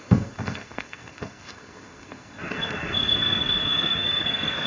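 A few light knocks from a vaporizer and its glass water attachment being handled, the loudest just after the start. Then, from about two and a half seconds in, a steady airy rush with a thin high whistle as air is drawn through the glass water attachment on an inhale.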